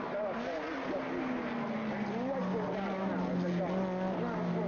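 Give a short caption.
Racing touring car engines running hard as the cars lap past. The sound is continuous, with several engine notes overlapping and rising and falling in pitch.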